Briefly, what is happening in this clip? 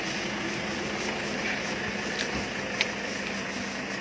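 A vehicle engine running steadily, with indistinct voices in the background.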